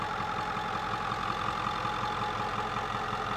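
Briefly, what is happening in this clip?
Ford 6.4 L Power Stroke turbo-diesel V8 idling steadily.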